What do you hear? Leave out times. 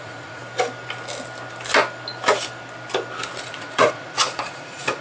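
Folding multi-tool knife blade prying and scraping in the seam of a Mac Mini's case, loosening the clips that hold it shut: irregular small clicks and scrapes.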